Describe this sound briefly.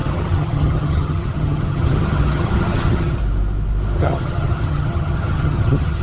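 Steady low drone of a fishing boat's onboard machinery running, with a faint steady whine above it.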